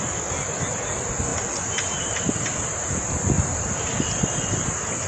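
Insects trilling in a steady, unbroken high-pitched chorus, with a few soft low thumps near the end.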